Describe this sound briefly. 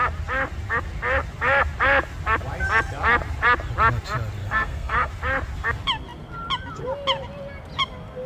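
White domestic geese honking.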